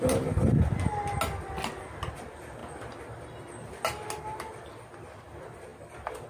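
Metal spoon and fork clinking against a ceramic bowl while tossing kinilaw: several sharp clinks, two of them ringing briefly. A dull thump comes near the start and is the loudest sound.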